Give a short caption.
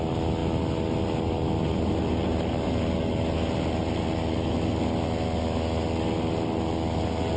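Paramotor engine and propeller running steadily in flight, close to the pilot.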